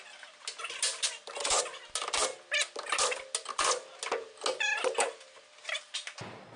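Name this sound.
impact wrench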